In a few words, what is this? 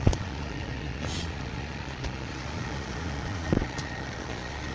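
fire engine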